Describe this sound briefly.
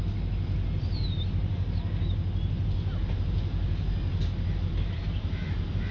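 Diesel train's engine running with a steady low hum, with a few faint high chirps above it.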